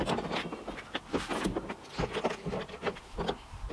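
Irregular knocks, taps and scrapes of a large written board being unclipped and lifted off a wooden door by hand.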